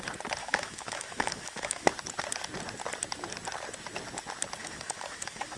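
Running footsteps of trail-running shoes on a dirt path: a quick, uneven patter of short, sharp footfalls, several a second.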